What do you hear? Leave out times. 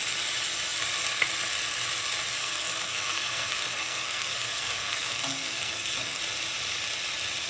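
Chopped tomatoes, zucchini, onion and carrot frying in olive oil in an enamelled pan: a steady sizzle that slowly grows quieter.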